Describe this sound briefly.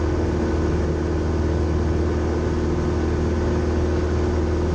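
Grumman Tiger's four-cylinder Lycoming engine and propeller running steadily in flight, a constant drone heard inside the cabin.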